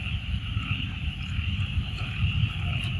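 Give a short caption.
Forest ambience: a steady high insect drone with a low rumble beneath it.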